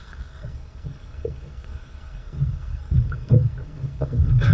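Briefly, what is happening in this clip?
Small open fishing boat on choppy water: irregular low thumps and knocks of water and gear against the hull.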